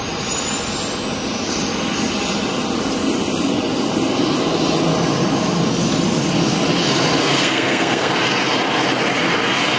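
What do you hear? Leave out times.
KC-135 Stratotanker's turbofan engine spooling up on start.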